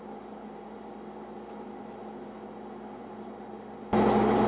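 MRI scanner running a scan sequence, its gradient coils making a steady buzzing drone with a low hum. About three and a half seconds in it jumps to a much louder buzz.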